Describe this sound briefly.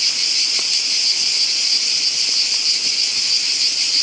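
A chorus of crickets chirping, a steady high trill with a fast pulse.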